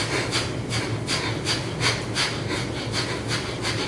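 Kapalbhati (fire breath): rapid, rhythmic forceful exhalations through the nose, about three a second. The root lock (Mool Bandh) is held, so the breath is driven from deep in the lower belly.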